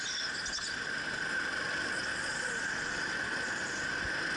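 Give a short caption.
Racing go-kart running at speed, a loud, steady high whine over its running noise.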